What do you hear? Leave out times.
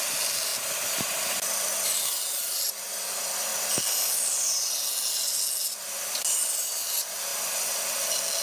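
A band saw cuts pine pallet boards along a marked curve. The blade rasps through the wood over the steady hum of the motor.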